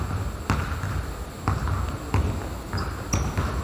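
Basketball bouncing on a hard court with an uneven thump about once a second, and a few short high squeaks in the second half.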